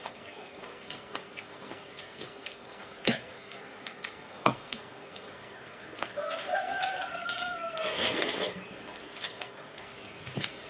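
Spoons and forks clicking against bowls and slurping of noodle soup, with one sharp clink about three seconds in. About six and a half seconds in, a rooster crows once in the background, a call of nearly two seconds.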